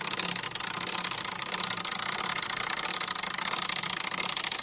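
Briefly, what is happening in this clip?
Laser-cut basswood pump jack model running, its wooden gears and toothpick axles making a steady, fast mechanical clatter.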